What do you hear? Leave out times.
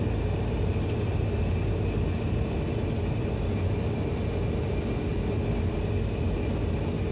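Steady drone of a BAe ATP's two Pratt & Whitney Canada PW126 turboprop engines and propellers heard on the flight deck on final approach.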